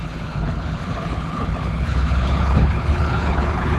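A just-parked Peugeot SUV sitting with its power on: a low steady rumble that grows slightly louder, with a faint thin high tone above it, typical of the parking sensors' warning tone.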